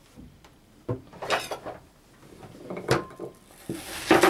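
Knocks and handling on a plastic cutting board, then a kitchen knife slicing into a peeled onion near the end, a crisp cutting sound.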